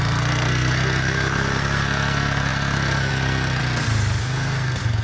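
ATV engine running steadily as it drives along a sandy dirt track. Its note dips slightly about three and a half seconds in, followed by a couple of jolts.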